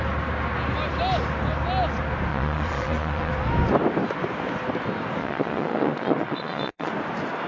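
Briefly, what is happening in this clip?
Distant voices of soccer players and spectators calling across the field.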